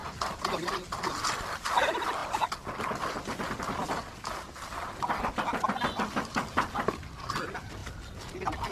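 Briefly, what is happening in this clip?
Birds calling, with faint voices in the background.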